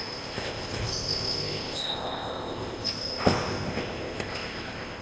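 Indoor handball game in a large sports hall: sneakers squeaking on the court floor in short high squeals, with the ball bouncing a couple of times about three seconds in, over faint distant voices.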